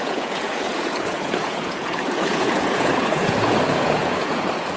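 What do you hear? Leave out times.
Small waves washing and gurgling among shoreline rocks, a steady rush that swells a few times as surges come in.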